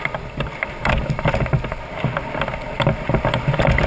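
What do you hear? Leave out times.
BMW F650GS Dakar's single-cylinder engine running at low speed over a rough dirt track, under a steady stream of irregular knocks and rattles as the bike jolts over the ruts.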